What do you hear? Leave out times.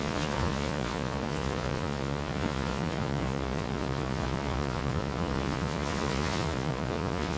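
Fast, turbulent river water rushing steadily.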